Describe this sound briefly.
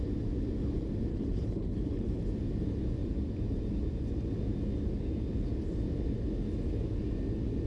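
Steady low drone of a twin-engine jet airliner heard inside the cabin at a window seat beside the wing, with engine and airflow noise during the climb after takeoff.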